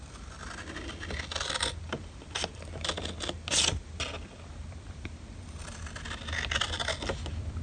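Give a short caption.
Large scissors snipping through scored cardstock in a series of short, separate cuts, with paper rustling between them.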